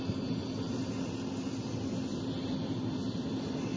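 Gas burner of a homemade metal melting furnace running steadily: an even rushing roar with a low steady hum under it as the furnace heats up.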